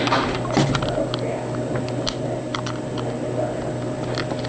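A few light clicks and handling knocks, with one sharp click about two seconds in, over a steady electrical hum, while a cable is being plugged into an iPod Touch and computer.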